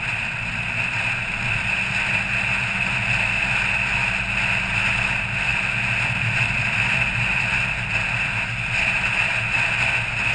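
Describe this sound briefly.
A car driving steadily along a mountain road.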